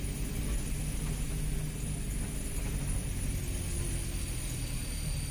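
Bus engine and road noise heard from inside the passenger cabin: a steady low drone that cuts off suddenly near the end.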